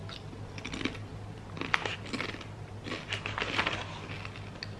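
Crunching of a cassava chip being bitten and chewed close to the mouth: scattered crisp cracks, the sharpest about two seconds in, then a quicker run of crunches between three and four seconds.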